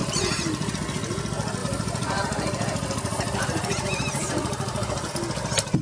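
An engine running steadily with a fast, even throb, cutting off suddenly about five and a half seconds in, followed by a few short knocks.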